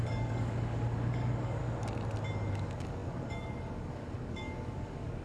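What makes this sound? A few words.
locomotive bell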